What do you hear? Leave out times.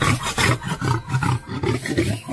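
A lion and a tiger fighting, roaring and snarling.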